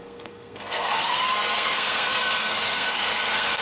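An electric blower switches on about a second in. Its motor whine rises in pitch and settles into a steady whine over a rush of air, the wind that turns the wind car's propeller.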